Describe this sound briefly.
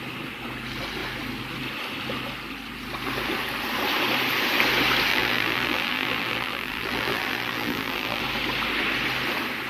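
Sea waves washing on the shore.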